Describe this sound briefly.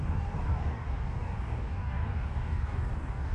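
Steady low rumble of wind buffeting the microphone.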